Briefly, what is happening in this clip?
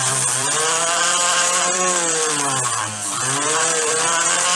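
Homemade disc sander, driven by the motor from an old electric meat grinder, running while a block of wood is pressed against the disc. Its hum drops in pitch each time the wood bears on the disc and rises again as the pressure eases, several times over.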